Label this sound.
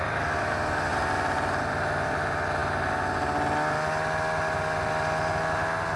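snowmobile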